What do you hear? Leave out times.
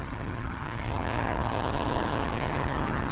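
A motor vehicle passing by.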